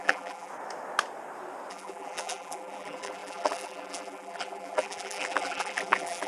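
Mountain bike rolling over rough limestone rock: a steady rush of tyres and air, broken by sharp clicks and knocks as the bike jolts over bumps. The clicks come only now and then at first and turn into a busy clatter in the last couple of seconds.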